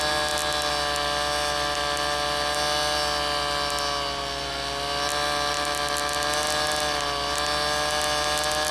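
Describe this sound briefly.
Model aircraft's motor and propeller, heard from a camera mounted on the plane.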